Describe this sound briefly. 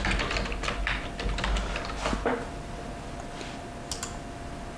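Typing on a computer keyboard in four short bursts of rapid key clicks, with a few single clicks between them.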